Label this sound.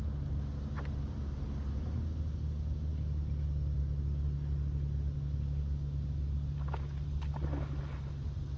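boat motor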